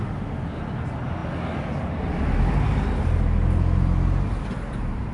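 A car passing along the street: low engine rumble that swells about halfway through and fades again near the end.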